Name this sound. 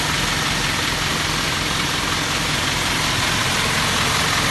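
bus engine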